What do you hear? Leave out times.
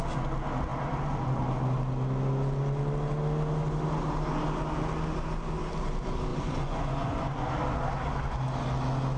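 VW Scirocco's engine heard from inside the cabin at track pace, its pitch climbing and dropping several times as the car accelerates and eases off, over steady road and wind noise.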